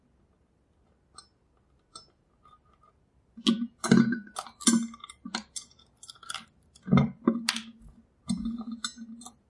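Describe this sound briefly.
Precision screwdriver working small steel screws out of a steel lock plate, with irregular metal clicks, scrapes and clinks as the screws are set down.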